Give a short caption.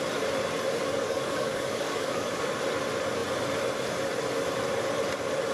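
Batter-coated fish pieces deep-frying in a large wok of hot oil over a gas burner: a loud, steady sizzle with a constant rushing noise underneath.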